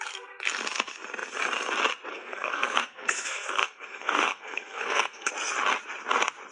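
Ice chips coated in matcha powder being chewed, close-miked: a dense, continuous run of sharp, crackling crunches as the mouthful is broken up.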